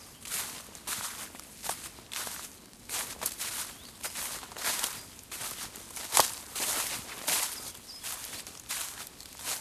me walking on dry leaves in a forest in early spring
birds, field-recording, footstep, forest, leaves, step, walk, walking